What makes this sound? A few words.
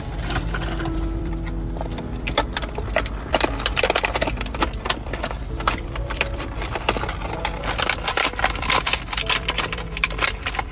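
plastic bag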